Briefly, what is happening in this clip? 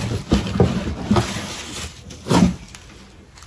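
Handling noise as shoes are pulled out of a box: a few soft, scattered knocks and rustles.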